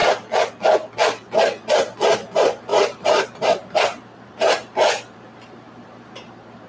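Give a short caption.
A bristle brush stroked across a stretched oil-painting canvas: a few spaced strokes.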